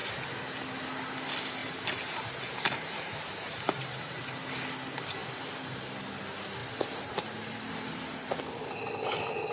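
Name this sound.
insects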